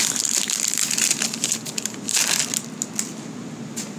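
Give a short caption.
Shiny wrapper of a 1990 Score football card pack crinkling and tearing as it is ripped open by hand.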